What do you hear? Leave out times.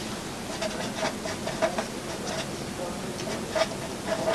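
Felt-tip pen writing on paper: faint, short squeaking and scratching strokes in quick irregular runs.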